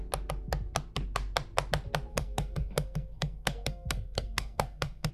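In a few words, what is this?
keyboard switch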